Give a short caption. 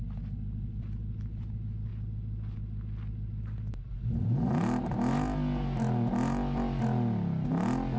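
Nissan Y62 Patrol's 5.6-litre V8 running through a Pacemaker exhaust with only a centre muffler and secondary-cat delete pipes.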